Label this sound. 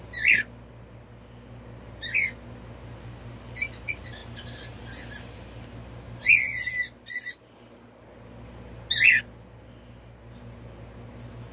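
cat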